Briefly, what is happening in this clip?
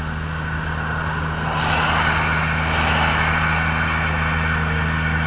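Highway traffic passing.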